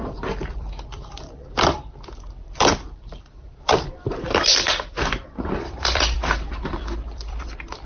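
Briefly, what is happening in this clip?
Clay slime being kneaded and poked by hand, giving off sharp clicks and crackling pops.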